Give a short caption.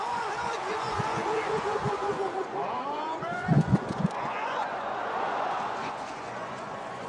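Baseball-stadium crowd noise and shouting voices played backwards, so that no words can be made out. A couple of sharp knocks stand out.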